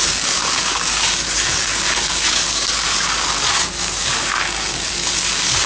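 A hand in a plastic glove mixing raw minced beef with yogurt, fried onions and spices in a stainless-steel bowl: a soft, continuous wet mixing noise with a few sharper squelches, the clearest about three and a half seconds in.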